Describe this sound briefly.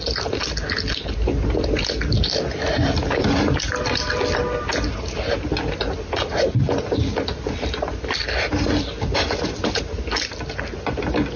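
Close-up wet chewing and mouth smacking of hand-fed rice and chicken curry, with many irregular sticky clicks and squelches.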